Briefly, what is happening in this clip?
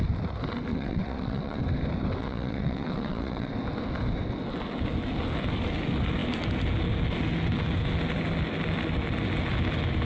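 Wind buffeting the microphone and tyre noise from an electric mountain bike on plus-size tyres rolling along an asphalt street.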